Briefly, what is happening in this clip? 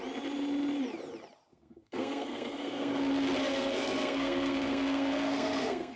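Hand-held immersion blender puréeing cooked strawberries in a glass jug.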